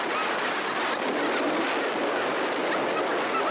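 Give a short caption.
Steady rushing wind and road noise on the microphone of a camera riding on a moving motorcycle.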